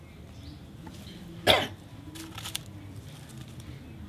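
A person coughs once, sharply, a little under two seconds in, followed by a few faint clicks.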